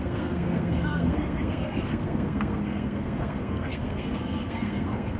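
Steady rumble and motor hum of a moving monorail, heard from inside the cabin, with faint voices underneath.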